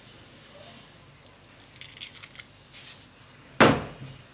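Eggs being cracked by hand over a glass bowl: faint shell clicks and crackles, then one sharp, loud thump about four seconds in.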